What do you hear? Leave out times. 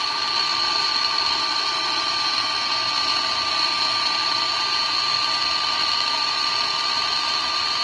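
Handheld gas torch burning steadily, a continuous hiss with a faint steady whistle, as its flame heats the aluminium solder over a pinhole leak in a refrigerator's tubing.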